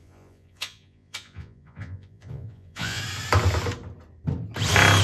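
Cordless drill/driver with a Phillips bit backing screws out of a microwave oven's metal side panel, running in two spurts of about a second each, half a second apart, one for each screw. A few faint clicks of handling come before.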